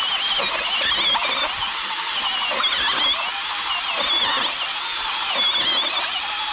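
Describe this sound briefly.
Cordless drill turning a 3-inch cutter into a tree trunk, its motor whine wavering as the bit bites into the wood and throws out chips.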